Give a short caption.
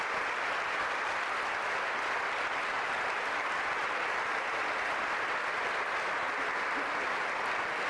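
Large audience applauding steadily in a hall, a dense, even clapping that holds at full strength throughout.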